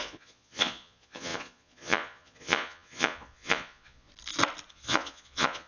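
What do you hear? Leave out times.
Chef's knife chopping green onions on a wooden cutting board.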